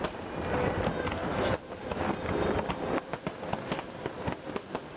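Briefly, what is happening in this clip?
Fireworks display: aerial shells bursting in rapid, overlapping succession, a continuous barrage of booms and crackling with no pause.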